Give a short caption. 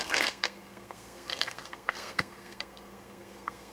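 Hand-measuring bread ingredients into a bread maker's metal pan: milk poured into a plastic measuring cup, butter cut and dropped in, and milk powder spooned from a plastic bag. Scattered light clicks and taps, with a few louder short bursts of rustling and scraping, over a faint steady hum.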